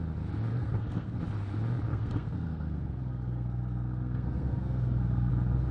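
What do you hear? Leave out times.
Audi RS 7 Sportback's 4.0-litre twin-turbocharged V8 starting up.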